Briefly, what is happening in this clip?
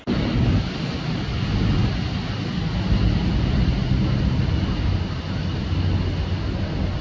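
Wind buffeting the microphone over the rush of a pilot boat's wake at sea, with a low engine drone underneath.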